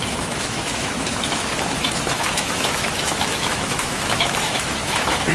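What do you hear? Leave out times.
Hail and heavy rain pelting the ground and surrounding surfaces: a steady downpour hiss dotted with many sharp ticks of hailstones striking.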